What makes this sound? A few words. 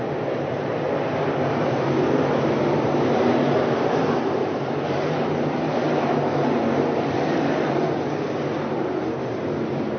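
race car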